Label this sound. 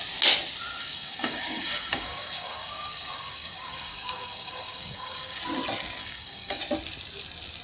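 cooking pot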